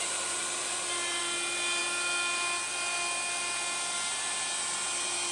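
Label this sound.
router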